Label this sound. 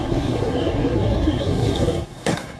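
footsteps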